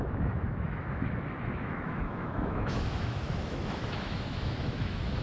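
Wind buffeting the microphone of an action camera mounted on the windsurf boom, over the rush of whitewater. The sound is muffled and low for the first three seconds, then turns suddenly brighter and hissier.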